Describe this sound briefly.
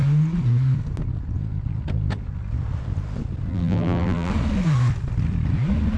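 Polaris Sportsman ATV engine revving up and down repeatedly while plowing snow.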